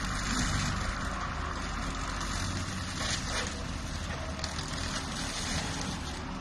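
Excavator-mounted Brush Wolf 4800X brush cutter shredding thick brush and saplings, a dense hissing crackle of cut wood and leaves over the excavator's engine running steadily. The cutting swells louder a few times, then eases off near the end.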